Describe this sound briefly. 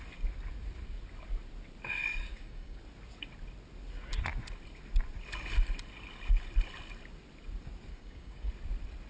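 Shallow water sloshing and lapping as people wade through it.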